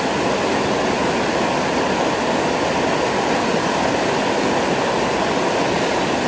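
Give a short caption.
Shallow rocky stream flowing over stones, a steady, unbroken rush of water.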